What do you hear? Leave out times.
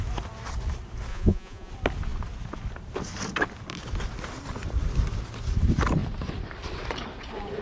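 Footsteps on pavement with scattered clicks and knocks from handling equipment, over a steady low rumble.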